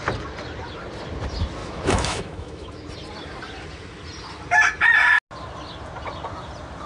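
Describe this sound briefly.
Domestic chickens.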